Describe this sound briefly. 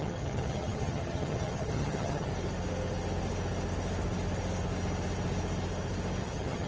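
A large engine running steadily at idle, with people talking over it.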